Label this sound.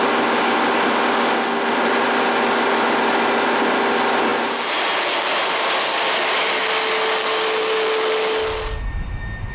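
jet engine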